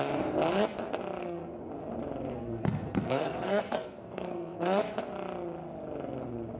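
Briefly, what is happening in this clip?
Aerial fireworks bursting with a few sharp bangs.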